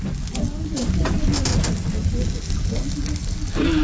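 A smelt and home fries sizzling in a cast iron skillet on a wood stove, a faint steady frying hiss with small crackles.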